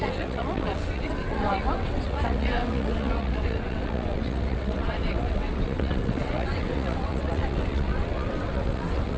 Willy-Brandt-Platz, Essen - square ambience
outside of a cafe at Willy-Brandt-Platz, near main station, Essen
(Sony PCM D50, OKM2)